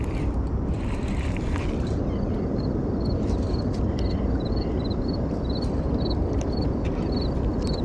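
Steady low rushing of wind and river water on the microphone. A faint high chirp repeats two or three times a second from about one and a half seconds in, with a few faint clicks.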